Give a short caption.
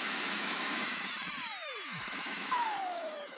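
KingTech K142 G4 model jet turbine running.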